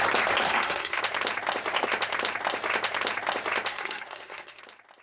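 Audience applauding, loudest at first and fading away until it stops about five seconds in.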